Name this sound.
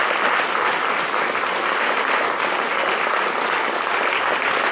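applause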